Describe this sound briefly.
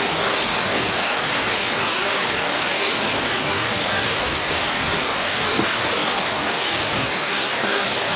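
Steady, even hiss of background noise on an outdoor nest camera's microphone, with a few faint clicks from handling at the nest.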